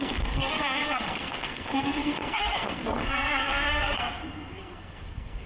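Goats bleating as the herd is let out of its pen and runs out, several wavering bleats, the longest about a second long just before the middle, over scattered clicks of hooves.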